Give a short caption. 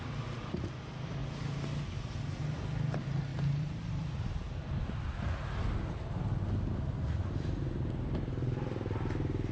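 Road traffic rumbling steadily, swelling and fading as vehicles pass, with a few sharp knocks of a knife cutting into a durian's thick spiky husk.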